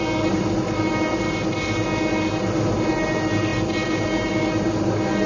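CNC router spindle running steadily, its small end mill cutting plectrum shapes out of a timber sheet: a constant whine of several steady tones over a noisy cutting hiss.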